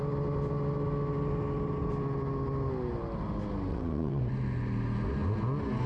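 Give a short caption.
Snowmobile engine running under way at trail speed.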